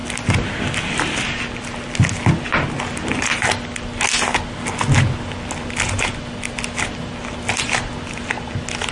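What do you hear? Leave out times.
Sticky slime being squeezed, pulled and pushed into a rubber balloon by hand.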